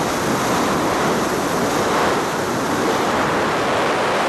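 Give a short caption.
Wind rushing over a body-mounted camera's microphone in wingsuit flight.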